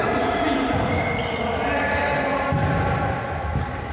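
A futsal ball kicked and played on a sports-hall floor, with one thud about two-thirds of the way in. There is a short shout at the start, and everything echoes in the large hall.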